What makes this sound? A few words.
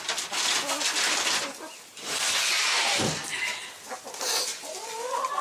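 poured grain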